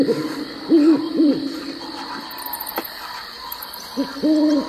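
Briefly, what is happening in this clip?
Owl hooting in two runs of short, low hoots.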